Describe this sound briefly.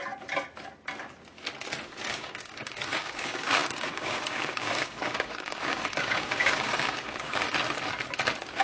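Frozen french fries poured from a plastic bag into an air fryer's basket, clattering and rattling in a steady stream with the bag crinkling.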